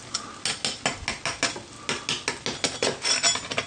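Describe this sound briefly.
Knife blade cutting into and scraping over the hard, crispy crackling of oven-roasted pork shanks.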